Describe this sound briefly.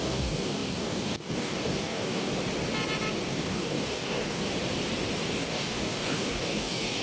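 Loud, steady rushing noise of fast-flowing floodwater at a barrage.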